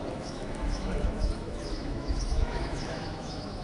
Soundscapes > Urban
Noon on the Piazza del Popolo, Montalcino, Italy
Noon at the Piazza del Popolo in Montalcino, Italy: indistinct conversations and bird sounds; the bells strike noon (12 times); then bells ring for about two minutes. Recorded with Zoom H1.
bells, Montalcino, Italy, Public-square, people, field-recording, birds